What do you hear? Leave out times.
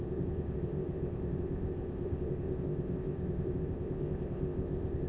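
Passenger jet cabin in cruise: a steady low drone of engine and airflow noise with one steady hum tone standing out.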